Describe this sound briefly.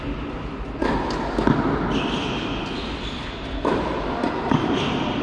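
Tennis rally.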